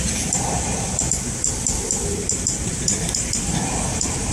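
Geiger-counter radiation dosimeter clicking at irregular, random intervals, about three short high ticks a second, each tick a registered radiation count. A single button click near the start as the device is switched on.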